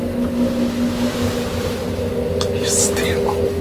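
Luth & Rosén traction elevator running: a steady hum from the drive heard inside the car, whose tone shifts about halfway through. A short whisper-like hiss with a few faint clicks comes about two and a half seconds in.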